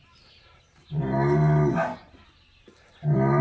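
Bull bellowing twice: two long, low, steady calls about a second each, the second beginning near the end.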